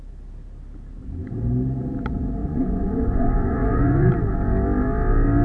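BMW 335i F30's turbocharged 3.0-litre straight-six, fitted with an M Performance and Akrapovic exhaust, heard from inside the cabin. It idles, then goes to full throttle about one and a half seconds in, its note rising steadily in pitch. There is a short break at the upshift into second about four and a half seconds in and at the next upshift near the end.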